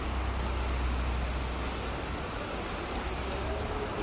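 Steady rain falling on paving, a continuous even hiss, with a low rumble underneath in the first couple of seconds.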